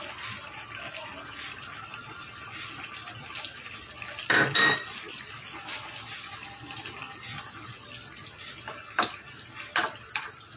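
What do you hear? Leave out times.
Pork simmering in sauce in a wok, a steady bubbling hiss, while a ladle stirs it and clicks and scrapes against the pan.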